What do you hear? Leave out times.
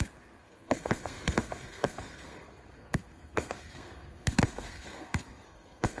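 Lynch Imports 'Trifecta' 1.3G consumer fireworks cake firing.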